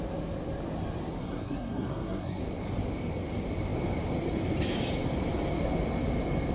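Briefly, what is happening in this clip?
Hong Kong Light Rail vehicle pulling away and passing close by.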